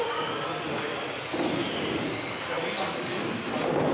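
Radio-controlled racing cars running on an indoor track, their motors whining in a pitch that rises and falls as they speed up and slow down, heard in a large echoing hall with voices. A louder burst comes right at the end.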